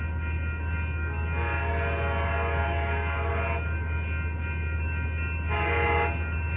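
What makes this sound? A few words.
train horn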